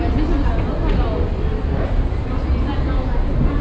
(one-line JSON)
{"title": "essen, willy brandt platz, passage", "date": "2011-06-09 22:22:00", "description": "The moving stairways down into a passage underneath the street - a short walk and up with a moving stairway again.\nProjekt - Klangpromenade Essen - topograpgic field recordings and social ambiences", "latitude": "51.45", "longitude": "7.01", "altitude": "89", "timezone": "Europe/Berlin"}